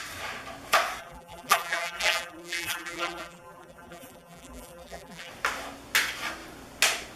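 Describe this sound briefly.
Kitchen knife chopping summer squash on a plastic plate.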